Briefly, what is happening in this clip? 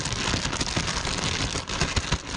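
Clear plastic bag crinkling continuously as it is shaken and kneaded to mix fish fillets with oil, seasoning, cilantro and lime juice.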